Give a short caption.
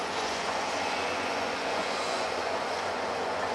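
Several hydraulic excavators working together: a steady, continuous mix of engine and hydraulic drone with some metallic clatter.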